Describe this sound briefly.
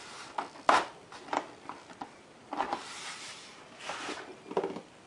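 A magnet-latched cover being handled and pressed shut by hand: several sharp clicks and knocks as it snaps against its magnets, with rubbing and scraping of the shell in between.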